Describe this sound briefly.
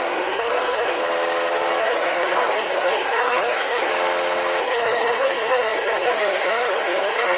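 1997 Kinetic Luna TFR 50cc two-stroke moped engine running hard while riding, near its top speed of about 25 mph.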